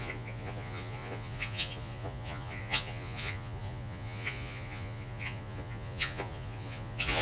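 Close-miked biting and chewing of a soft cream-topped pastry: quiet, scattered wet mouth clicks over a steady low hum. Near the end, plastic wrapping starts crinkling.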